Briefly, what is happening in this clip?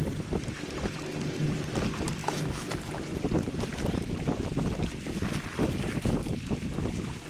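Wind buffeting the microphone on open water, gusting unevenly with several stronger surges, over a faint steady low hum.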